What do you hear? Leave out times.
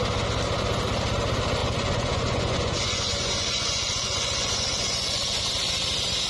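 Homemade table circular saw driven by an engine, running steadily throughout.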